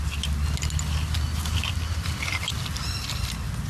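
Hands handling stone and bone tools on a buckskin bag: scattered light clicks and taps with soft leather rustling, over a low steady rumble.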